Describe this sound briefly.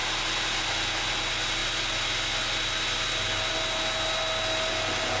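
Electric router on a homemade router-lathe copier running steadily, its bit cutting a turning post of rough, green spruce 4x4. It is a steady high whine over a loud rushing noise with no breaks.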